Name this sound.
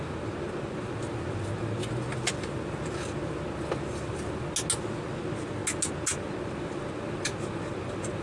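vehicle engine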